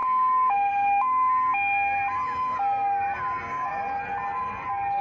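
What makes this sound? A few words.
siren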